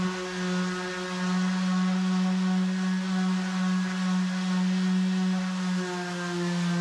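Electric hand sander running steadily on a plywood desk top: a constant motor hum over the hiss of abrasive on wood. Its pitch drops slightly about six seconds in.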